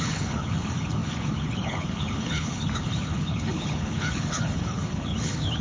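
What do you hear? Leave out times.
Birds calling outdoors, short chirps scattered through the whole stretch, over a steady low rumble.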